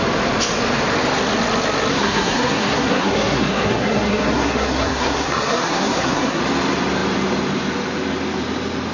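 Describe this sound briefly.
Fiat ALn 668 diesel railcar of the Italian State Railways running under power past a platform, its diesel engine and wheels growing loud as it comes close and fading as it draws away.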